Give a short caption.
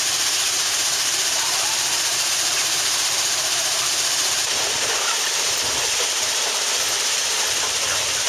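Loram railway ballast-cleaning machine at work.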